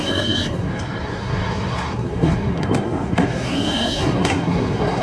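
Handheld power nutrunner running twice, about three seconds apart: each run is a faint whine that rises and levels off, then stops. Light clicks and knocks of assembly work in between.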